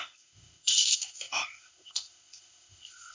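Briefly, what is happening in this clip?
Potato chunks and sliced onions being dropped by hand into a pot of broth: a handful of short, separate plops and knocks.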